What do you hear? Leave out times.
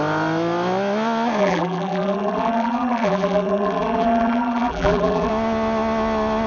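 Yamaha YXZ1000R UTV's three-cylinder engine under race power, heard from inside the cab, its pitch climbing through each gear and dropping back at every shift, again and again.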